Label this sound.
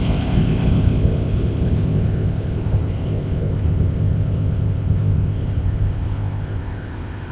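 traffic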